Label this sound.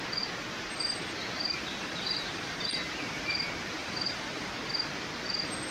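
insect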